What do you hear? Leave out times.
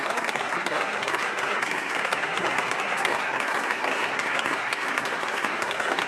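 A concert audience applauding.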